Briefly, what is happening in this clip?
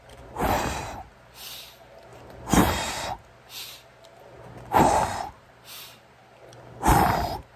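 A man breathing hard through a set of push-ups.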